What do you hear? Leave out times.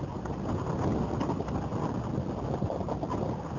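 Vehicle driving slowly over rough, bushy ground: a steady low rumble with frequent knocks and rattles.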